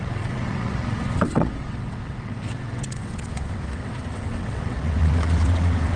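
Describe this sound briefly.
Gloved hands pressing potting soil around a tomato seedling, with faint crackling and scraping.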